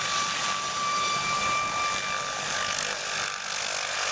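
Light military helicopter of the MH-6 Little Bird type hovering low: steady rotor chop over a high turbine whine that fades about two and a half seconds in.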